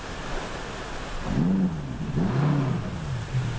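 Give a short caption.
Steady rush of the waterfall and churning water.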